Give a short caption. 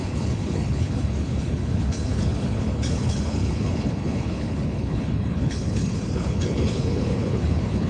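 Manifest freight train's cars rolling past: steel wheels on the rails making a loud, steady rumble.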